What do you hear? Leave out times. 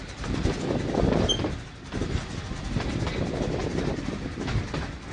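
Narrow-gauge steam train hauled by the Hunslet saddle-tank locomotive Maid Marian, heard from a carriage as it runs along: wheels clacking over the rail joints in uneven surges.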